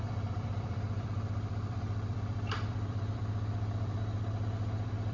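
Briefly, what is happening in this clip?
Front-loading washing machine drum spinning with a steady, even hum.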